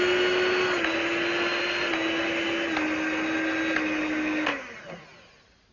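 Orpat HM-207 hand mixer's motor running with a steady whine, dropping in pitch in a few small steps as the speed switch is clicked down. It is switched off with a click near the end and winds down.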